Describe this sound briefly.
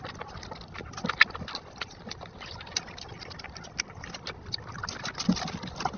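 Close-miked eating sounds: wet chewing, lip smacks and mouth clicks as mouthfuls of rice and fish are eaten by hand. The clicks come irregularly and often.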